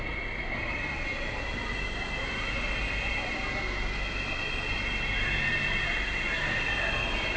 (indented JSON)
{
  "title": "cologne, tunnel, trankgasse - cologne, tunnel, trankgasse, demonstration parade of kindergarden caretaker",
  "date": "2009-06-19 12:15:00",
  "description": "in the tunnel - demonstration parade of kindergarden care taker\nsoundmap d: social ambiences/ listen to the people in & outdoor topographic field recordings",
  "latitude": "50.94",
  "longitude": "6.96",
  "altitude": "55",
  "timezone": "Europe/Berlin"
}